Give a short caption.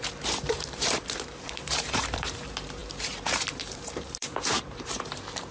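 Slime squeezed, poked and stretched by hand: a dense run of small sticky clicks, pops and crackles that sound like tearing, with short quieter pauses.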